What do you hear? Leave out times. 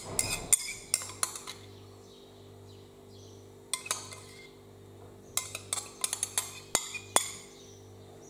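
Metal spoon clinking and scraping against a small glass bowl while cherry coulis is spooned out, in scattered clusters of clinks with a few single sharp taps.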